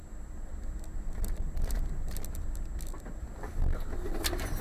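Truck cab on the move: steady low road and engine rumble with rattles and knocks, then sharp hits near the end.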